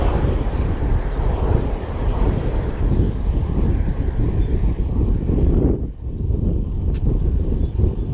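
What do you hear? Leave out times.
Loud wind rumble on the action camera's microphone from riding a road bike at speed.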